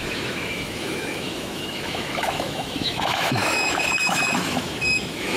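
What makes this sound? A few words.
outdoor ambience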